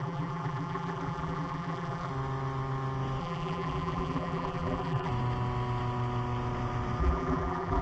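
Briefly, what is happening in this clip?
Tandem paramotor trike's engine and propeller running at high power through takeoff and climb, a steady loud drone.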